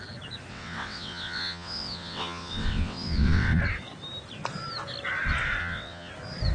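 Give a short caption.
Small birds chirping and singing outdoors, with many short, quick, arching notes throughout, over intermittent low rumbles.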